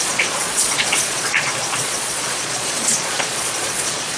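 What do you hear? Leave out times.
Rain falling steadily.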